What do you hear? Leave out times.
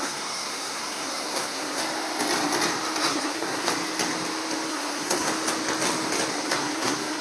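Vacuum cleaner running steadily with a crevice nozzle on its hose, a constant motor hum under a rush of air. Frequent sharp ticks and rattles run through it as torn paper scraps are sucked up and the nozzle knocks against the rug and floor.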